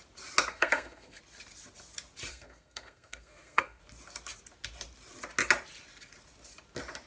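Cardstock being folded and creased with a bone folder: irregular short scrapes and papery rustles, with a few sharper clicks as the folder and paper meet the cutting mat.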